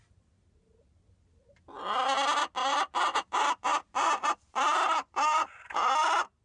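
A red-brown hen squawking loudly: a run of about nine harsh calls over four to five seconds, starting about one and a half seconds in, the first the longest. It is a laying hen's protest at the nest box she wants being occupied by another hen.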